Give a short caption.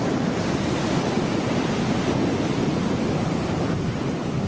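A steady rushing roar of jet engines.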